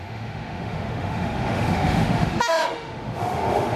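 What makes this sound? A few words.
passing train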